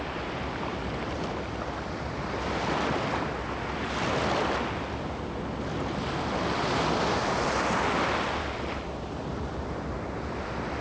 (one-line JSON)
{"title": "西子灣海水浴場, Kaohsiung County - Beach", "date": "2016-11-22 14:39:00", "description": "Sound of the waves, Beach\nZoom H2n MS+XY", "latitude": "22.62", "longitude": "120.26", "altitude": "1", "timezone": "Asia/Taipei"}